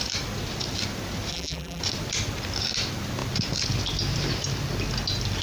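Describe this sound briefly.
A small knife cutting raw cauliflower florets into small pieces over a steel plate, making crisp, irregular snicks and clicks.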